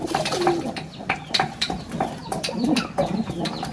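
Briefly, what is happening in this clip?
Pigeons bathing in a shallow clay water bowl: many quick splashes and wing flaps in the water, mixed with cooing.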